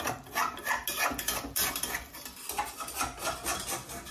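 Metal spatula scraping and stirring a thick tomato-masala paste around a metal kadai, a run of irregular rasping strokes a few times a second.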